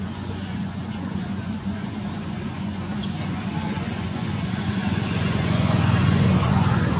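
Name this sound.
vehicle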